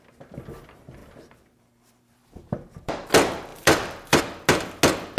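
Hand hammer striking metal on the truck's front end: a run of about eight sharp blows, two to three a second, starting about halfway through, knocking a stuck part loose.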